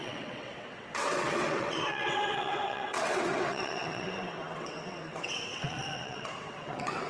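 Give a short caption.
Badminton doubles rally on a wooden indoor court: rackets hit the shuttlecock with sharp smacks.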